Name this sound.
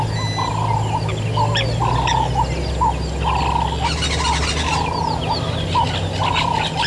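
hornbill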